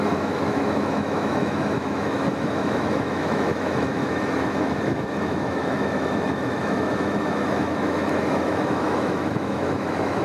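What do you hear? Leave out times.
Honda CB750's air-cooled inline-four engine running at steady cruising speed under heavy wind rush on the microphone.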